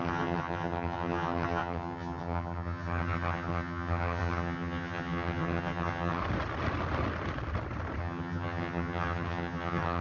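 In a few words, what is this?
car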